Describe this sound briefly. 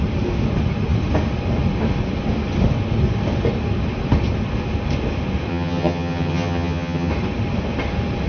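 Passenger train running along the track: a steady rumble with scattered clacks of the wheels on rail joints.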